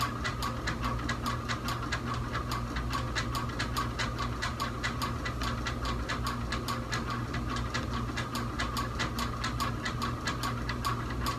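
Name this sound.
ticking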